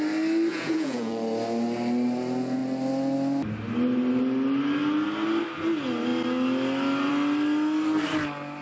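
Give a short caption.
BMW E36 320i rally car's straight-six engine at high revs, its pitch climbing and dropping back with each upshift as it accelerates hard.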